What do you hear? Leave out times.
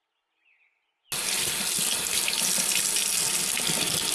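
Kitchen tap running a stream of hot water onto a sponge's plastic handle shaft and splashing into the sink, warming the shaft so it can be bent.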